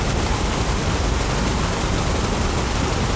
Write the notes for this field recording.
verschiedene wassergeräusche und verkehrsrauschen, etwas windpoppen, am nachmittag, soundmap nrw, project: social ambiences/ listen to the people - in & outdoor nearfield recordings